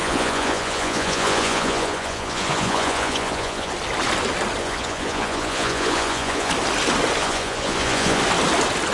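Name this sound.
lake water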